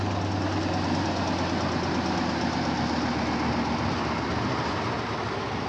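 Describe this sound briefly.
Diesel engine of a competition trial truck running under load as it drives past close by, a steady low drone with loud mechanical noise over it.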